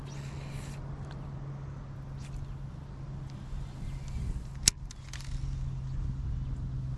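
Electric bow-mounted trolling motor on a bass boat humming steadily, over a low rumble. Two sharp clicks, about a third of half a second in and again about four and a half seconds in.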